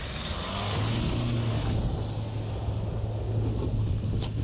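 Four-wheel-drive vehicle's engine droning steadily under load as it drives up a soft sand track.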